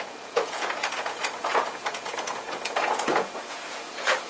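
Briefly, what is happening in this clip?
Irregular light clicks and knocks of hands handling an inkjet printer's plastic casing while plugging its power cable back in.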